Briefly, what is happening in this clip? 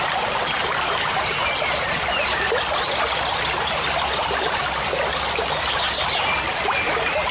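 Steady trickling of running water, like a small stream, with a few faint high chirps now and then.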